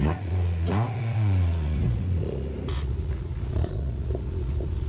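Honda Civic Si's turbocharged four-cylinder revved twice through its exhaust, the pitch sweeping up and falling back each time, then settling into a steady low idle about two and a half seconds in.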